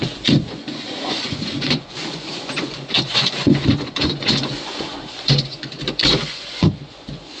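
Camera and tripod being handled: a dozen or so sharp, irregular knocks and clicks with some rustling, as the camera with a long lens is moved and adjusted on a tripod fluid head.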